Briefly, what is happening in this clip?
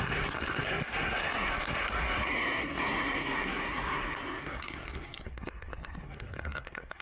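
A motorcycle sliding on its side down a wet road after a crash: a rush of wind and water spray with scraping, clicks and knocks.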